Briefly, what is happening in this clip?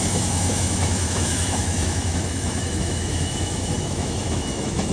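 A diesel locomotive pulls a passenger train out past the listener.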